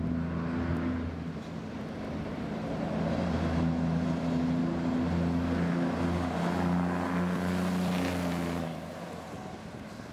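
Scania R380 truck's six-cylinder diesel engine pulling at a steady pitch as the truck drives up and passes close by, a deep, even engine drone that grows louder and then drops away abruptly as it goes past, about eight and a half seconds in.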